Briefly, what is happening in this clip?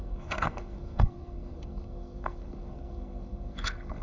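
Handling noise.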